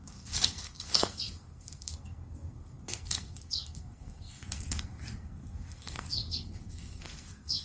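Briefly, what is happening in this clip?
Dry brush and dead stems rustling and crackling in irregular short snaps as they are scraped and poked with a stick, with brief high bird chirps scattered throughout.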